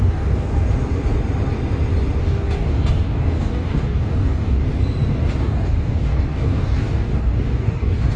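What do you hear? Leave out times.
Container freight wagons rolling past on the adjacent track: a steady rumble of steel wheels on rail, with clicks over the rail joints and a few faint, brief wheel squeals.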